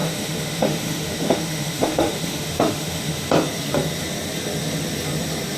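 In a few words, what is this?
spoon stirring pot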